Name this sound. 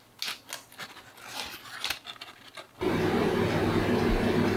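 aluminium foil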